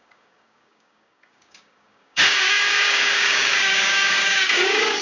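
Cordless hammer drill boring into a hollow concrete block with a masonry bit. It starts abruptly about two and a half seconds in and runs loud and steady, with a brief change in pitch near the end.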